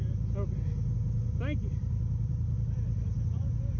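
An ATV engine idling steadily: a low, even rumble.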